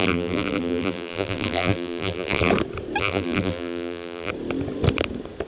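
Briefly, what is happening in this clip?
Dirt bike engine running at low revs, its pitch rising and falling as the throttle changes, with frequent clicks and knocks from the bike jolting over a rough trail.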